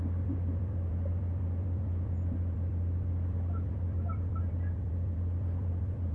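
Borewell drilling rig's engine running with a steady low drone, over the rushing of water blown up out of the newly drilled borehole and splashing onto the rock.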